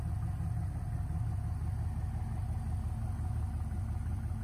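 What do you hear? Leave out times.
A 1998 Chevrolet Camaro Z28's LS1 V8 starting.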